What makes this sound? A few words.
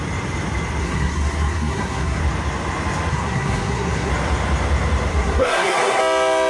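freight train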